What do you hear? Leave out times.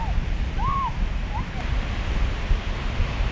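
Ocean surf and wind buffeting the microphone, a steady rumble.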